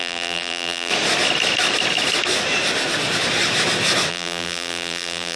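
A cotton shirt rubbed over the racing mower's body, wiping a spot clean: a steady scratchy rubbing made of quick strokes.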